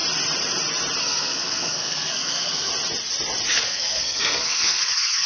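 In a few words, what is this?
steam locomotive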